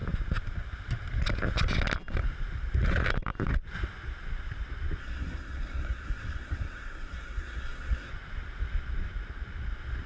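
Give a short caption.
Wind buffeting the camera microphone on a ship's open deck.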